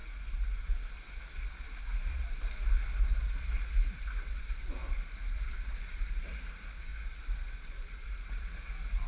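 Swimmers splashing and sloshing through a slot-canyon pool while pushing their packs ahead of them. Underneath is a fluctuating low rumble from water and movement against the helmet camera.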